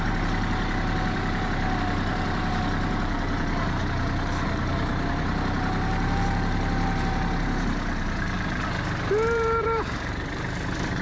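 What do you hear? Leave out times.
A vehicle engine running steadily while driven, with a faint wavering whine over the low hum.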